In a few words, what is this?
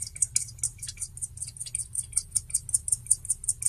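screw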